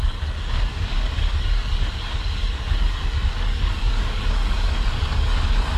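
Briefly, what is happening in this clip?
Motorcycle engine running under way, mixed with wind rushing over the camera's microphone.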